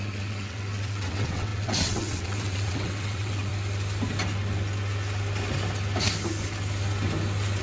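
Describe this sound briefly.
YX-CS35 automatic screw assembly machine for plastic corner connectors running its cycle. A steady low hum carries clicks and clatter of its pneumatic mechanisms.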